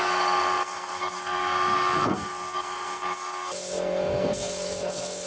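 Siphon-feed spray gun hissing in short, repeated bursts as the trigger is pulled and released while paint is sprayed onto a car's front fender. Underneath is a steady droning hum that shifts in pitch about three and a half seconds in.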